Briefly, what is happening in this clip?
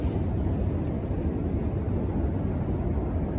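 Steady low rumble and rush of a boat under way: engine and water noise, with wind on the microphone.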